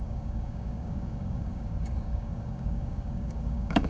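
Steady low background hum with a couple of faint ticks, then one sharp click near the end as a pair of scissors is picked up off the work mat.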